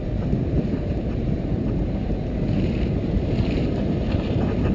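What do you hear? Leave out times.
ATV running along a snow-covered track, heard as a steady, muffled low rumble, with three sharp clicks.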